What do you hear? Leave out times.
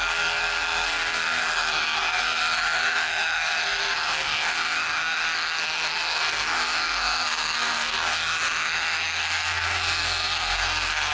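Electric hair clipper running steadily as it is pushed through short hair. Its pitch dips briefly again and again as the blades take each pass.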